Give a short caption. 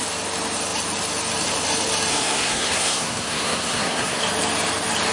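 Pressure washer spraying water onto a muddy car body: a steady hiss over a steady motor hum.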